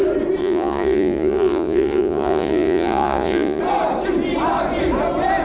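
Crowd of spectators shouting and yelling, many voices overlapping without a break.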